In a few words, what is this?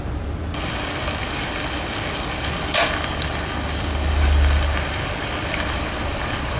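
room tone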